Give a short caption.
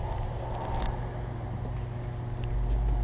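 Steady low wind rumble on a wearable camera's microphone.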